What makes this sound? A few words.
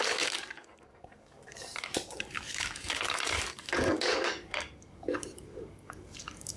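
candy wrapper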